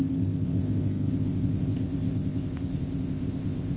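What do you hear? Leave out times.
A steady low hum.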